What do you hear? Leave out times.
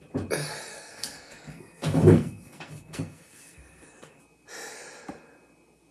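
A person walking back to a chair and sitting down: scuffs, rustling and thumps.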